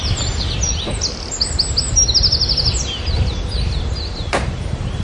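A songbird sings a run of quick, high notes with a rapid trill, over a steady low rumble. Near the end comes a single sharp knock, as gear is handled in the wooden shelter.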